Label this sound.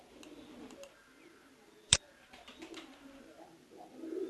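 mouse click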